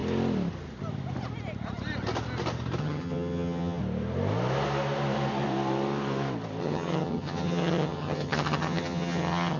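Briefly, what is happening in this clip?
Polaris RZR side-by-side engine revving hard in repeated surges, its pitch climbing and dropping again and again as the driver works the throttle up a steep dirt hill climb.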